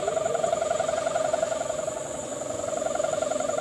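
Kite hummer (sendaren) on a flying kite, humming steadily in the wind with a fast, even warble, a hooting drone.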